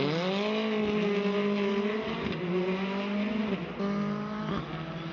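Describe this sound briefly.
Rally car engine revving hard as it accelerates, pitch climbing in steps through the gears.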